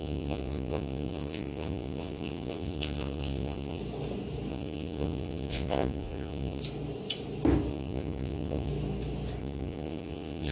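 Close-miked eating: chewing and soft mouth sounds with scattered light clicks. A sharp knock a little past seven seconds in is the loudest sound.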